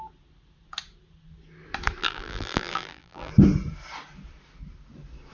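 Plastic over-ear Bluetooth headphones being handled: a faint rising two-note beep at the start as a button on the earcup is pressed, then clicks and plastic rattling. About 3.4 s in comes a dull thump, the loudest sound, as they are set down on a towel, followed by a few light ticks.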